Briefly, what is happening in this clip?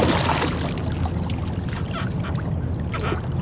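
Boat engine running steadily at trolling speed.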